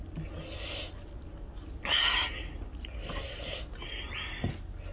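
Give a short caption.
Hand mixing rice with chicken gravy and pickle on a steel plate: soft, irregular squishing, with short breathy sounds.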